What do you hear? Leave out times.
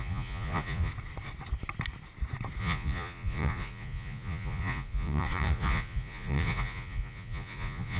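Mountain bike riding fast down a dirt singletrack: irregular clatter of the bike's chain and frame rattling over bumps, over tyre noise on dirt and a low wind rumble on the camera microphone.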